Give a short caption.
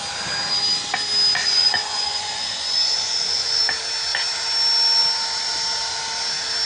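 Sharp, irregular clicks of hand tools cutting on a bonsai's wooden trunk while it is trimmed to shape, over a steady high whine.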